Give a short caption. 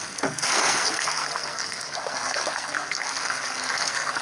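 Catfish thrashing at the pond's surface in a feeding frenzy.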